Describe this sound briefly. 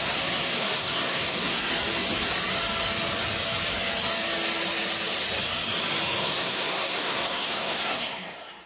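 Vacuum cleaner switched on, running steadily and loudly with a faint motor whine.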